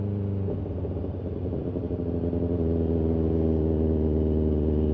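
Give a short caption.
BMW S1000RR's inline-four engine and exhaust heard from the rider's seat at modest revs in traffic.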